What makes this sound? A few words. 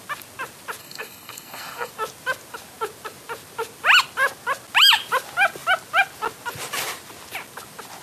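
puppy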